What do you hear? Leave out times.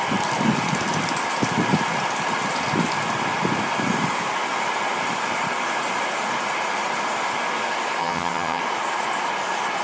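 A steady mechanical hum and hiss, like a running fan.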